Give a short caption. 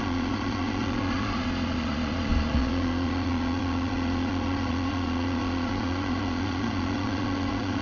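Snorkelled ATV's engine idling steadily with the machine standing still.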